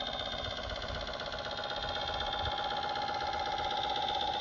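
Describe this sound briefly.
Tamiya Knight Hauler RC truck, rebuilt as a Mack Titan, driving while hauling a heavy wheel loader on its lowboy trailer.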